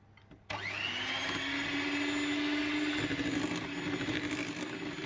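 Electric hand mixer switched on about half a second in, its motor whining up to speed and then running steadily as the beaters mix a thick creamed-butter cookie dough.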